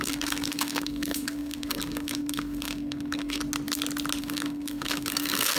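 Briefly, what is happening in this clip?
Foil-lined plastic snack bag crinkling and rustling as it is torn open by hand.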